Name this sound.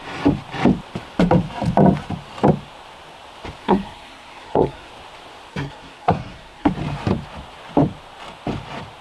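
wooden planks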